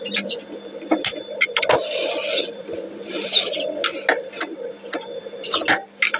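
Industrial sewing machine's motor humming steadily while it is not stitching, with cloth rustling as the fabric is smoothed and a few sharp clicks, two of them close together near the end.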